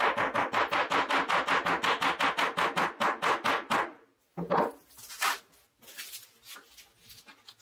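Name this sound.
mallet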